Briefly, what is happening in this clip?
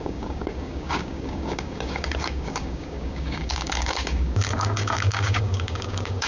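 Thin printed paper wrapper crinkling and rustling as it is unfolded by hand, with scattered light clicks and taps.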